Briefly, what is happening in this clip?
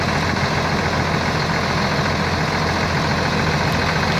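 Renault Magnum truck's MIDR 06.24.65 A46 straight-six diesel, with 1,250,000 km on it, idling steadily.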